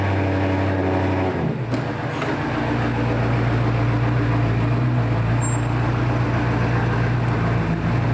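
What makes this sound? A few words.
car engine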